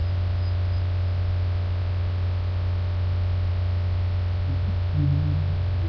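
A steady low hum over faint hiss: quiet room tone.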